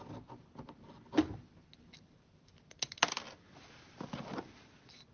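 Small acrylic and plastic case parts being handled on a tabletop: scattered light clicks and taps, with a quick cluster of clicks about halfway through and a couple of sharp clicks near the end.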